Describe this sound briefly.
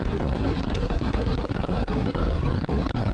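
TVS Apache RTR 200 4V single-cylinder engine accelerating hard under full run-up.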